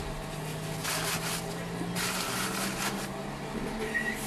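Ram pickup's diesel engine idling steadily, heard from inside the cab, with a few brief rushes of hissing noise over it.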